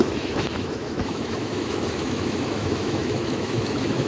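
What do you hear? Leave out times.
Water rushing steadily into a pond over a concrete edge.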